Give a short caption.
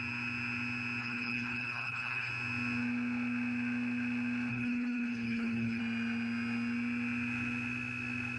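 RC aircraft's motors and propellers heard from its onboard camera.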